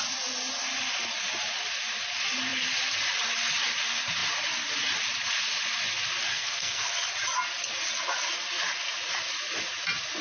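Spice masala sizzling steadily in hot oil in a metal karahi while it is fried down and stirred with a metal spatula. A couple of sharp clicks of the spatula against the pan come in the second half.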